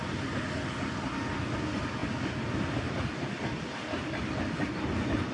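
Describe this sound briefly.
BCCW covered hopper cement wagons of a freight train rolling past, their steel wheels clattering over the rail in a steady clickety-clack that grows slightly louder.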